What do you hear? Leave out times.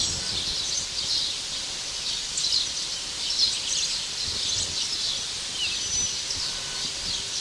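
Fairly faint chorus of many small birds chirping high-pitched calls throughout.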